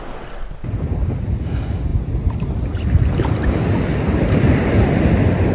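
Calm sea water lapping and sloshing close by, with wind rumbling on the microphone.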